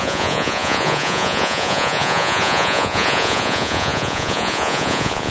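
1 kW handheld laser rust remover ablating rust off a steel cylinder: a loud, steady crackling hiss with a high-pitched whine over a low hum, starting abruptly and cutting off just before the end.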